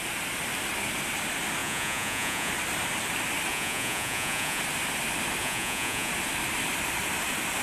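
Water rushing steadily through a stone-walled sluice channel below a gate, an even, unbroken noise.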